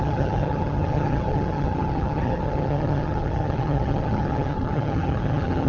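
City street ambience: a steady low rumble of vehicles under continuous street noise, with no distinct events.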